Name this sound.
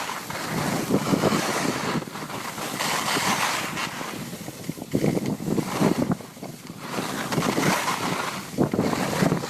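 wind noise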